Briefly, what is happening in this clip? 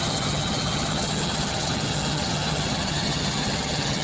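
Dongfeng power tiller's 12 HP Changchai single-cylinder diesel engine running steadily under load while tilling flooded paddy mud.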